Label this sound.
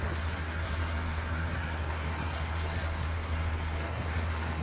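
tractor engine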